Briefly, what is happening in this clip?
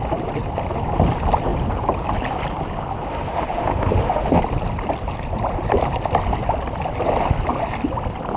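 Water splashing and sloshing around a war canoe out on the water, in an irregular run of splashes, with a couple of sharp knocks.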